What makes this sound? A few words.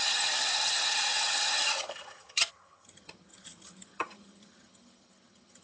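lathe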